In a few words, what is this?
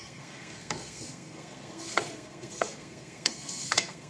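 spatula and wok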